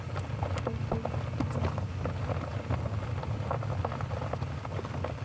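Pickup truck driving on a gravel road: a steady low road rumble with irregular sharp ticks of gravel.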